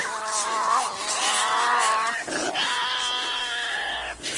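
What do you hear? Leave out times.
Several Tasmanian devils squabbling, giving wavering, high-pitched whining calls in overlapping bouts.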